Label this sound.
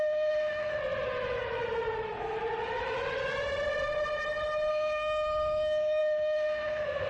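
goal horn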